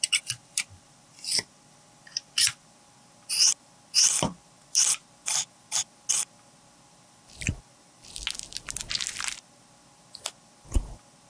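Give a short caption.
Fingers in rubber finger cots handling a plastic lipstick case against a metal lipstick mold as the case is fitted over it and the lipstick is pushed out. The sound is a string of scattered short clicks and brief rubbing squeaks, with pauses between them.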